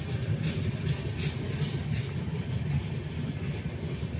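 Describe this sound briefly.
Passenger train of Indian Railways LHB coaches running past.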